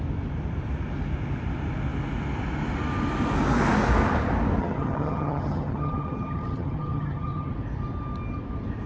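Street traffic: a steady low rumble, with a vehicle passing close about three to four seconds in, rising and then fading. After it, a thin high tone comes and goes.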